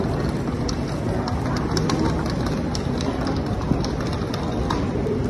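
Open-air ambience of a city square: a steady low background noise with many faint, short, high bird chirps scattered through it.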